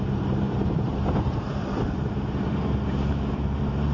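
Car engine and road noise heard from inside the cabin while driving: a steady low hum with an even rush of tyre and wind noise over it, unchanging throughout.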